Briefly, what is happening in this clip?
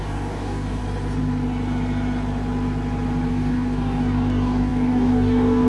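Gehl R260 skid-steer loader's diesel engine running steadily, with a strong hum that comes and goes in its note.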